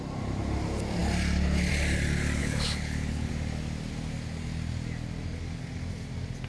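A motor vehicle engine going past, growing louder to a peak about one and a half seconds in and then slowly fading.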